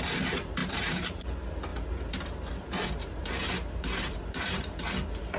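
Well-used flat file rasping back and forth over the steel rivet heads of a chainsaw chain link, in short uneven strokes about twice a second. The rivets are being filed flush so the link can be knocked apart to shorten the chain.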